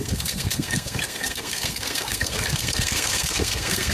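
Dog-drawn tricycle rolling over a rough dirt trail: a fast, continuous run of rattling clicks and knocks from the trike and its hitch. It grows a little louder over the last second or so.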